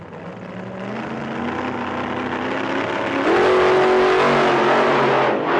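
Car engine revving, its pitch and loudness climbing for about three and a half seconds, then a sudden louder burst of engine and rushing noise that holds, with a brief dip near the end.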